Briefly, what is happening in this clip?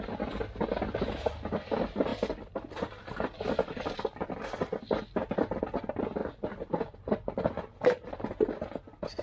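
A flock of Light Sussex chickens pecking at scattered feed on bare earth: a dense, continuous patter of quick pecks and taps.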